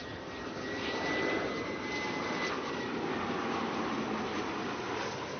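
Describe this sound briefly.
Gulfstream G550 business jet on landing approach passing close by, its two Rolls-Royce BR710 turbofans running at approach power.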